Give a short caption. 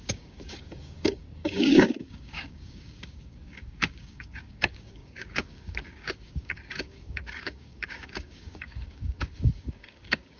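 Farrier's hand tools paring and scraping the sole and frog of a Shire horse's rear hoof: many short, sharp scrapes and clicks.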